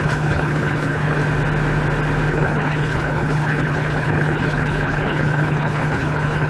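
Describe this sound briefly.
Steady low hum with a fainter high whine over a hiss, from ultrasonic probes driven by a function generator.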